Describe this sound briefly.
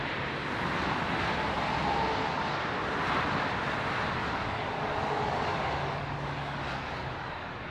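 Motorway traffic.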